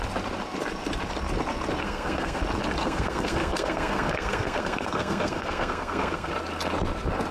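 Mountain bike rolling fast over a rough, stony trail: tyres crunching on gravel and stones, with a constant clatter of small knocks and rattles and one sharp knock about six and a half seconds in.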